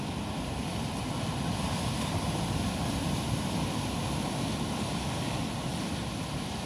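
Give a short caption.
Sea waves breaking on a rocky shore: a continuous rush of surf that swells and eases gently.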